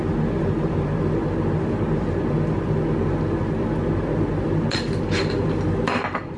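A few sharp clicks and knocks from a small plastic seasoning jar and its lid-mounted spoon being handled and put away, four strikes in the second half with the loudest about two-thirds through, over a steady low hum.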